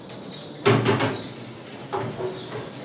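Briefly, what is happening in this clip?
A fluted tart dish being set on a metal baking tray in an oven and pushed into place: a few knocks and scrapes.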